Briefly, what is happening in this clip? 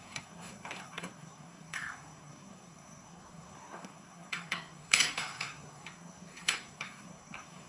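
Large plastic cooking-oil bottle being handled and its screw cap taken off.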